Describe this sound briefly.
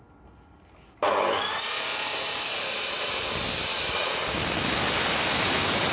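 Abrasive cut-off saw grinding through a steel box section.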